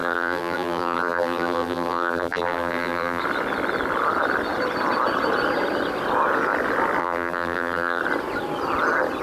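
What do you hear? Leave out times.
Birds calling, with short repeated whistled notes that rise and fall.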